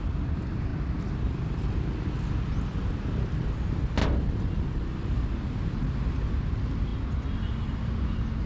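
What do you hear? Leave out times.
Outdoor urban riverside ambience: a steady low rumble of distant traffic.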